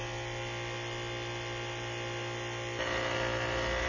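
High-pressure Cat plunger pump of a misting and fogging machine running with a steady motor hum, over the hiss of the spraying mist. About three seconds in it gets suddenly louder and brighter as it is heard up close.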